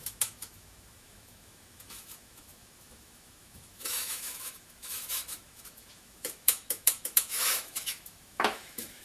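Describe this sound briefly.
Small steel saw-set gauge (a spider) being slid tooth by tooth along the steel blade of a one-man crosscut saw to check the set of each tooth: a run of small metallic clicks and scrapes, with a few longer scraping rubs.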